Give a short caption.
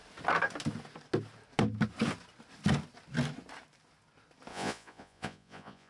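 Irregular knocks and thunks of a plastic tote and a portable diesel heater being set down and shifted into place by hand.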